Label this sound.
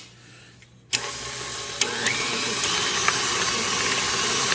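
stand mixer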